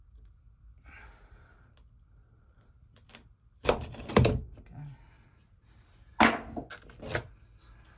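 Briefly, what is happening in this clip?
Clicks and knocks of an adjustable spanner and hands working on the float valve's connector in the tank wall.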